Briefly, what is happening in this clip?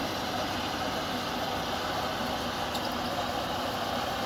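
John Deere tractor's diesel engine working steadily as it pulls a power harrow and seed drill combination through ploughed soil, a continuous mechanical noise.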